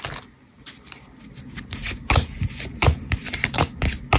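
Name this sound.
trading cards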